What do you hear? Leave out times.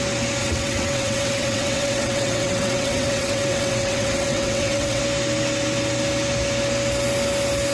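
Sandblast cabinet running with a steady hum and a constant hiss of air. The blast gun's hiss grows louder in stretches.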